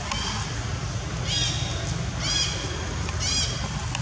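Four short, high-pitched animal calls, each arching up and down, about a second apart from one and a half seconds in, over a steady low rumble. Two sharp clicks, one just after the start and one near the end.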